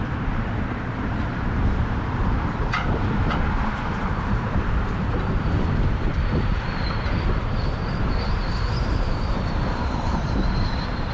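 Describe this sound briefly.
Steady rumble of traffic on the neighbouring highway bridge, mixed with wind on the microphone.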